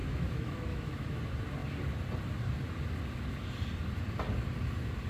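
Steady low rumble of room noise in a snooker hall, with a single short click about four seconds in as the cue tip strikes the cue ball.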